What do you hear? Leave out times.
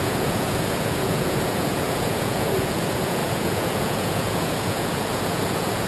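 Ocean surf washing onto a beach, with wind: a steady, even rushing noise with no distinct events.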